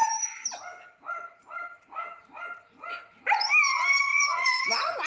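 A dog whining and yipping impatiently while made to wait for its food: a run of short, quick yips, then a longer high, wavering whine from about three and a half seconds in.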